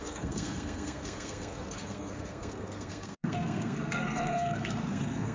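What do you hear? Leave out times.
Industrial shredders grinding metal.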